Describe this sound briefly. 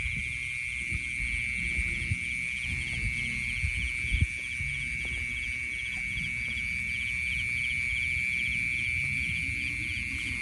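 Night chorus of calling animals, a steady high drone with a fast, even pulsing, over a low uneven rumble.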